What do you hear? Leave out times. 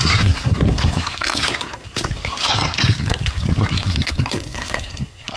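Seawater sloshing and splashing against the side of a boat as a small shark is held in the water and released, with wind gusting on the microphone.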